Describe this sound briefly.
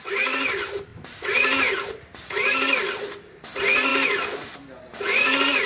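Airless paint sprayer's pump cycling while the spray gun is in use: a steady pulsing.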